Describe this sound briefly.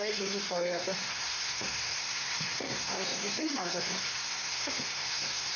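Chopped tomatoes frying in oil in an iron kadhai, giving a steady sizzle while a steel ladle stirs them.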